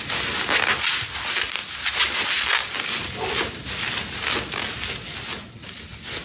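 Bubble wrap and clear plastic packaging crinkling and rustling in the hands as an item is unwrapped, in irregular crackles that thin out toward the end.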